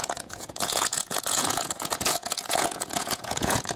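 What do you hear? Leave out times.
Foil trading-card pack wrappers being torn open and crinkled by hand, in irregular bursts with short pauses between them.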